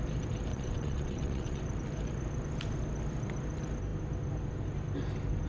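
Steady low rumble of background noise with a thin high whine over it. Two sharp clicks stand out in the middle, the second fainter, a little under a second after the first.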